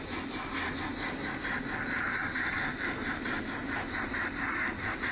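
OO gauge model steam locomotive and coaches running along the track: a steady rushing running noise with a regular beat of about five a second.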